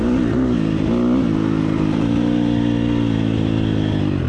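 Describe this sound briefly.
Dirt bike engine under load, revving up and falling back over and over as the throttle is worked and gears change.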